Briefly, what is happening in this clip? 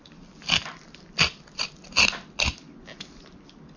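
Fillet knife crunching through a walleye's rib cage as the fillet is peeled off the bones, in a series of short, crisp crackles at irregular intervals.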